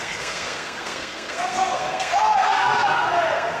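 Inline hockey rink sound in a large hall: a few faint knocks of sticks and puck, and a high shouted voice calling out from about one and a half seconds in.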